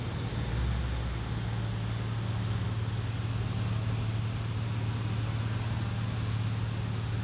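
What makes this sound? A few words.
car engine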